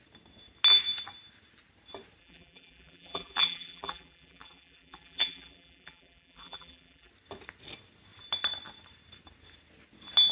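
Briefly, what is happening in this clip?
Steel parts of a Mercedes G W463 transfer case's high/low selector mechanism clicking and clinking as the selector is turned and handled by hand.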